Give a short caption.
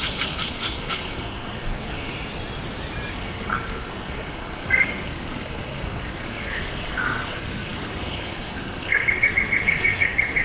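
Night-time outdoor field recording: a steady high-pitched drone throughout.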